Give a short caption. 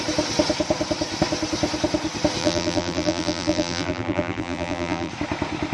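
Portable circular sawmill: its stationary engine runs steadily with a fast, even pulse while the large blade rips a coconut trunk into beams.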